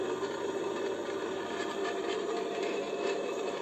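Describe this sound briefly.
Bench grinder running steadily while a high-speed-steel lathe cutting tool is ground on its abrasive wheel. The grinding hiss comes in two spells.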